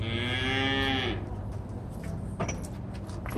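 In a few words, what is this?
cow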